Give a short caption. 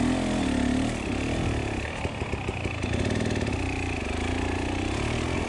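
KTM 300 EXC two-stroke dirt bike engine running at low revs, the revs rising and falling with repeated throttle blips.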